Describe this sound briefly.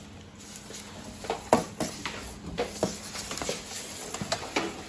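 Scattered light knocks and clicks from hands handling an audio mixing console, with indistinct voices in the background.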